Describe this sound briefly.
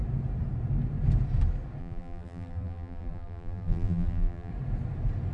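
Car interior while driving: a steady low rumble of engine and road noise.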